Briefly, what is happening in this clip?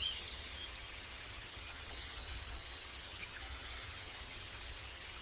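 Small birds chirping and twittering in many short calls and trills.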